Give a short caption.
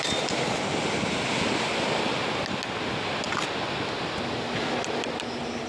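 A metal spoon clinking and scraping against a stainless steel camp pot and bowl in a series of sharp taps, several in quick succession, as rice is served. Behind it is a steady wash of surf.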